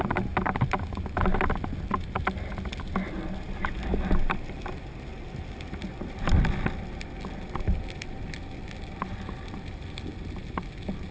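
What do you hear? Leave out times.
Muffled underwater noise of a freediver swimming down with a speargun.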